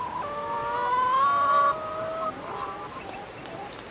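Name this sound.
chicken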